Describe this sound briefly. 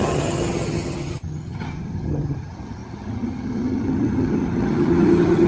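Condor garbage truck with an Amrep Octo automated side-loader body at work: the engine revs up and down in repeated swells while the hydraulic arm runs, with sharp bangs as carts are slammed and hisses of the air brakes.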